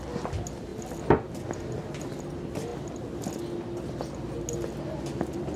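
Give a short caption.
Ambient sound of walking through a covered market aisle: indistinct voices and a steady hum.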